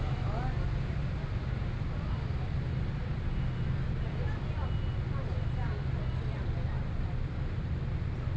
Traffic Noise, Sony PCM D50 + Soundman OKM II